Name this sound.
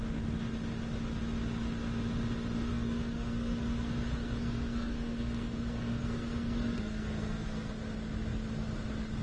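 motorcycle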